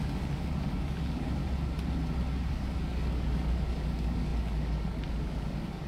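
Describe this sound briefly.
Mazda MX-5 Miata's 1.8-litre four-cylinder engine running steadily on the move, heard from inside the cabin, under a steady hiss of rain and tyres on a wet road.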